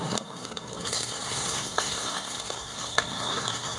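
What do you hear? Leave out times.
Oil sizzling steadily under bread sandwiches shallow-frying in a pan, with a few light clicks of metal tongs as the sandwiches are turned over.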